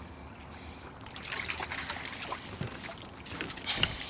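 Water splashing and trickling as a cutthroat trout is scooped into a landing net beside a kayak, with a few light knocks.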